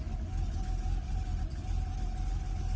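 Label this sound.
car engine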